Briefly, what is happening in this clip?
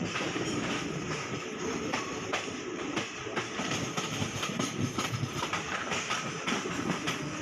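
Passenger train rolling through a station yard, its wheels clattering steadily over rail joints and points, heard from an open coach door.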